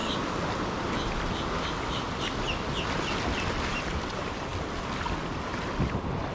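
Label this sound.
ocean waves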